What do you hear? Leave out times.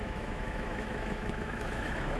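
Toyota Innova pulling away past the microphone.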